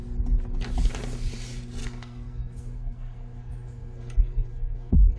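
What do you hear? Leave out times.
A steady low hum throughout.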